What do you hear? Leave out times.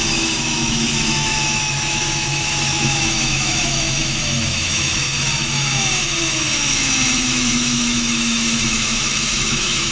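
Homebuilt gas turbine motorcycle engine running under way, a steady high-pitched turbine whine over a rushing noise.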